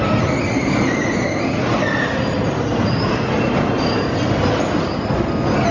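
Loud, steady din of an indoor bumper-car ride, electric bumper cars running around the rink, with short high squeals scattered through it.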